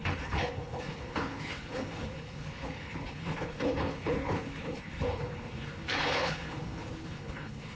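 Toilet being cleaned by hand: scattered light knocks and clunks against the porcelain and seat, with a louder, hissy scrubbing or spraying burst about six seconds in.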